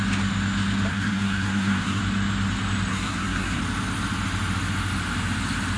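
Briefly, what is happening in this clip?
Diesel engines of heavy demolition machinery running with a steady low drone.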